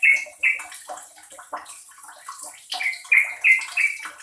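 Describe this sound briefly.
Yellow-vented bulbul (trucukan) singing in short phrases with gaps between them.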